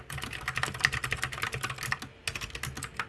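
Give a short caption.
Typing on a mechanical keyboard with round, typewriter-style keycaps and blue-stemmed switches.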